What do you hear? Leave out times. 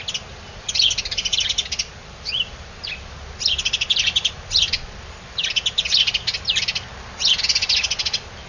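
Small garden songbirds chirping.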